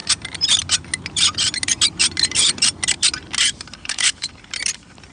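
Screw-in electric-fence insulator being turned by hand with a crank tool into a wooden fence post: a quick, irregular series of short rasping scrapes as the thread cuts into the wood.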